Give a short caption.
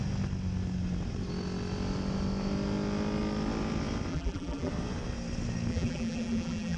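Paton 500 GP racing motorcycle engine at race pace, heard onboard.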